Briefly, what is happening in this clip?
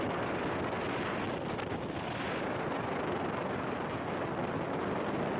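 A steady rush of wind on the microphone of a moving motorcycle, over the running note of a Yamaha RX-King's two-stroke single-cylinder engine.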